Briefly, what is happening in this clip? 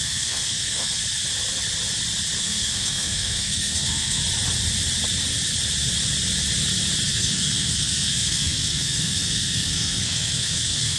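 Steady, high-pitched outdoor insect chorus that drones without a break, over a low steady rumble.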